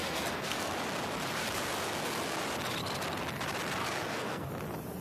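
Loud wind buffeting a phone's microphone from riding on a moving motorcycle, a steady roar with the ride's road and engine noise buried in it.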